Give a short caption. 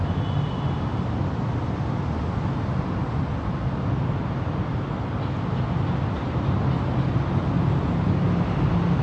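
Steady road-traffic noise.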